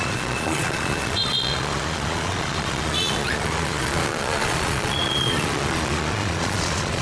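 Steady rumble of busy road traffic passing close by, with a few short high beeps.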